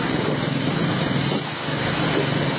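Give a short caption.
Royal Enfield Classic 350 single-cylinder engine running at low speed as the motorcycle picks its way over a rough, wet road, with wind on the microphone.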